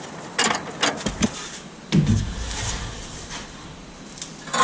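Stainless steel grille bars clicking and tapping as they are handled and fitted into the grille frame, then a single low thud about one and a half seconds in. A louder sound with a clear pitch starts right at the end.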